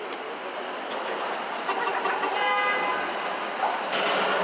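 City street traffic noise, with a vehicle horn sounding for about a second near the middle. Near the end it cuts abruptly to a louder, hissy din.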